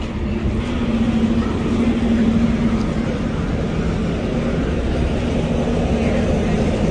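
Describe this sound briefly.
City street traffic: a steady low rumble of car engines and tyres.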